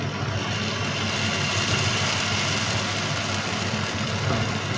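Pancake batter sizzling faintly in hot ghee on a flat griddle (tava) as it begins to cook, an even hiss over a low steady hum.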